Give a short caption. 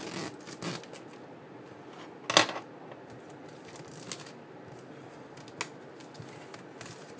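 Clear plastic shrink-wrap on an iPad box being slit with a hobby knife and peeled off: crinkling and tearing rustles with several sharp clicks.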